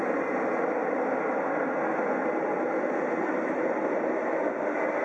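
Boeing 747-400's four Pratt & Whitney PW4056 turbofan engines at take-off power during the take-off roll: a loud, steady jet noise.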